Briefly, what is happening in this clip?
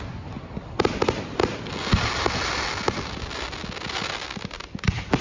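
Fireworks display.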